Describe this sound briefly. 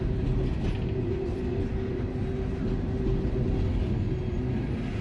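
Empty open hopper cars of a freight train rolling past at close range: a steady rumble of steel wheels on rail, with a humming tone that swells and fades several times and a few light clicks.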